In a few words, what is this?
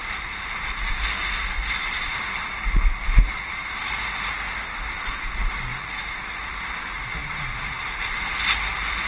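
wind noise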